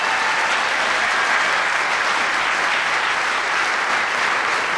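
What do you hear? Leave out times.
An audience applauding steadily.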